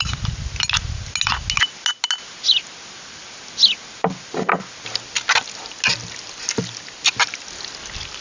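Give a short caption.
Food preparation on a wooden cutting board: a knife knocking and scraping on the board, and chopped fat, dried chives and shredded dried meat tipped into a wooden bowl, making scattered sharp clicks and knocks.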